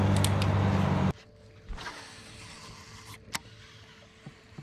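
Steady low hum with rushing noise from refuelling at a gas station pump, which stops abruptly about a second in. Then quiet outdoor ambience with a few faint ticks and one sharp click past the middle, from handling a baitcasting reel.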